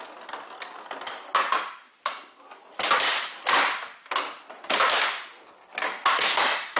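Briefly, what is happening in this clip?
A Showdown rally.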